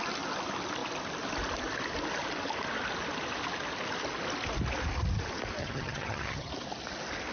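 Small mountain stream running steadily over rocks. Two low thumps a little past halfway.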